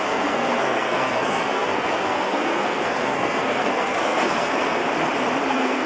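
River water rushing steadily past, an even, unbroken roar of current.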